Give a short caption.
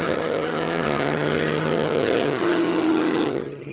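Drag-racing car engine at full throttle, rising in pitch, holding.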